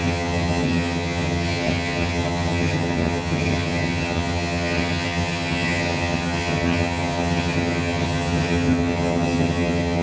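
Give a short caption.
A long string of empty steel coal hopper cars rolls past at close range, making a steady wheel-on-rail rumble and rattle with a faint high squeal from the wheels.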